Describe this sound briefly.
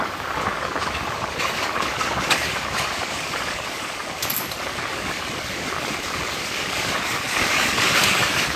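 Passenger train's coaches running across a steel truss bridge, heard from the open doorway: a steady rumble and rattle of wheels on the rails.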